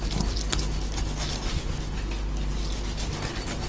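Knife blade scraping and cutting along a sea bream's backbone while filleting, a run of short, irregular scratchy strokes.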